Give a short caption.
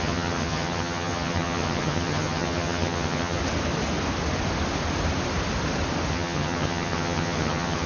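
Steady rush of a river flowing over rocks, an even hiss without change.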